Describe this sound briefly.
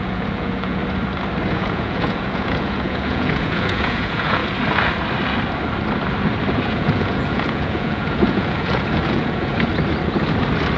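A vehicle driving along a rough dirt track: a steady rumble of engine, tyres and wind, with scattered small knocks and rattles.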